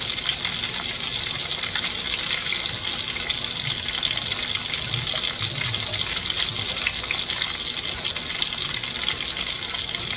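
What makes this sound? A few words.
water tap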